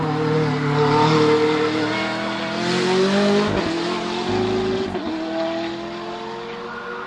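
McLaren 650S GT3's 3.8-litre twin-turbo V8 at full throttle, its note climbing, dropping back at an upshift about three and a half seconds in and again just after five, then fading as the car pulls away.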